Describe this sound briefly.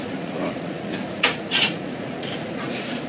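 Unpacking noises from monitor parts and packaging being handled: scattered taps, clicks and rustles.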